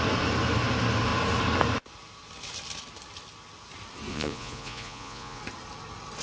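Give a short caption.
Spiced liquid boiling in a large cooking pot.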